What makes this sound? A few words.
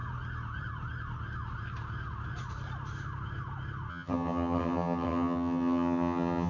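siren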